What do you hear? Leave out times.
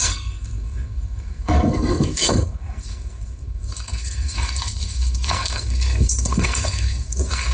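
A few sharp knocks and clinks against a stainless steel bowl.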